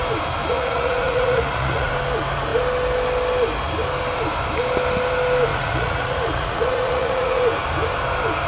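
Stepper motors of a Creality Falcon 5W laser engraver whining as the laser head runs the framing outline of the job round and round. Each side of the rectangle gives a steady tone, alternating longer and shorter runs, with a short slide in pitch at every corner, about one loop every two seconds.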